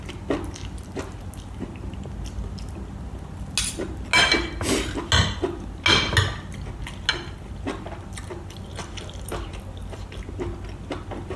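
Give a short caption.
Metal fork and spoon clinking and scraping on a plate.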